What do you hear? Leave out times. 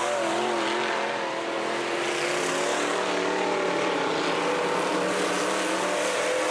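A pack of IMCA SportMod dirt-track race cars running at speed on the oval, their V8 engines blending into a continuous wavering drone.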